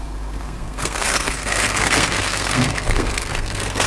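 Crinkling of the paper-and-foil wrapper of a new scalpel blade as it is torn open and handled, ending in one sharp click a little after four seconds in.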